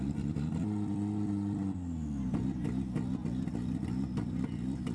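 Engine of a Super Open class off-road buggy running and revving unevenly. About a second in its note holds steady, then falls away. Short clattering clicks sound throughout.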